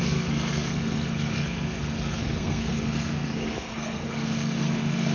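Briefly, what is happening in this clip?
Honda GX630 V-twin engine running steadily, driving the trailer's pressure-washer pump.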